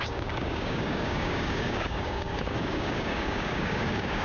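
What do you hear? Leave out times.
Can-Am Ryker Rally 900's Rotax three-cylinder engine running at highway speed, with heavy wind noise on the microphone.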